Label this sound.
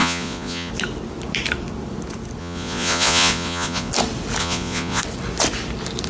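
slime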